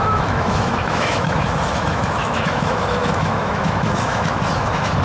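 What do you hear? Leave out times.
Hoofbeats of a horse moving over sand arena footing, a run of soft, irregular thuds.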